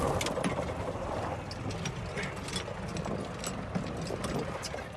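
Golf cart driving over the grass, its small engine running with a steady low drone while the body rattles and clicks. The sound is loudest near the start and eases slightly towards the end.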